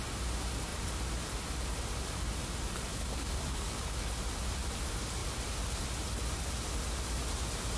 Soundscapes > Nature
Light Rain - June 2025
Recorded with an iPhone XR. Different day, same phone.
birds, field-recording, nature, rain, storm, weather, wind